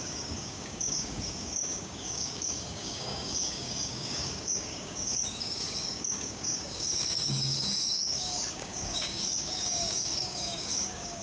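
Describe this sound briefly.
Crickets chirping in a steady, evenly pulsing chorus.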